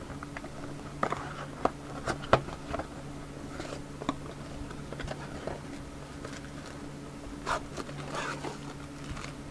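Sealed foil trading-card packs being handled and stacked: faint crinkling of the wrappers with scattered light taps and clicks, over a steady low hum.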